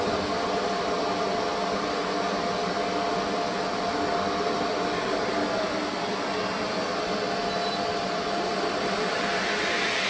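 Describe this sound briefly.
Large segmented circular saw blade of a CNC bridge saw cutting through a stone slab.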